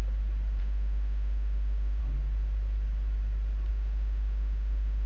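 Steady low hum with nothing else of note.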